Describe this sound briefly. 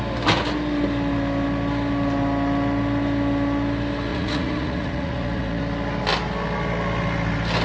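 Komatsu PC45 mini excavator's diesel engine and hydraulics running steadily while it digs, with a tone that swells and drops away several times as the boom and bucket work. Sharp knocks and clanks from the bucket and linkage come now and then.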